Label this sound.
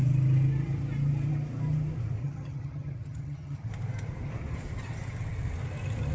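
vehicle engine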